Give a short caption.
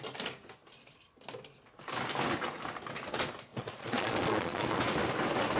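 Large lumps of charcoal clattering and crunching into a kamado grill's ceramic firebox. A few pieces are set in by hand first.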